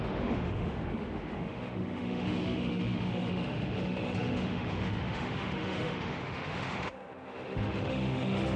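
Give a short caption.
Propeller aircraft engines droning overhead.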